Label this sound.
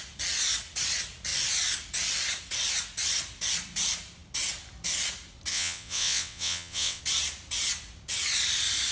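spray can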